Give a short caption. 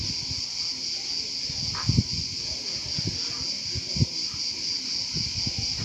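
Steady high insect chorus, a fast pulsing buzz that runs on throughout.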